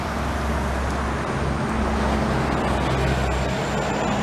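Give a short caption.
Road traffic: cars passing along a street.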